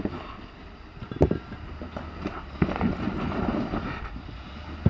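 Jeep Rubicon idling, with wind buffeting the microphone. Two sharp knocks cut through, one about one and a half seconds in and one near the end.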